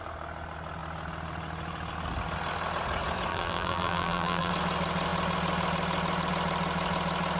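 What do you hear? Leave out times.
Blue Bird Vision school bus's diesel engine idling steadily, heard close to the engine bay.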